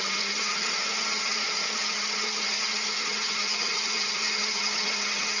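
Electric blender with a glass jar grinding dry-roasted finger millet (ragi) grains into flour. The motor has just spun up and runs at a steady high speed, a loud steady hum under the hiss and rattle of the dry grains whirling in the jar.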